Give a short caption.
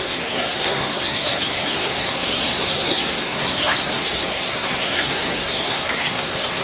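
Steady rain falling, with sharp drip clicks here and there, while many small birds chirp and twitter with quick high calls.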